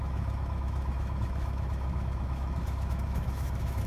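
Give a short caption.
Cessna 172S's four-cylinder Lycoming engine and propeller running steadily at low taxi power, heard inside the cabin.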